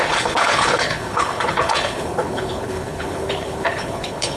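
A run of irregular sharp clicks and knocks, several loud ones in the first two seconds, then fainter, sparser taps.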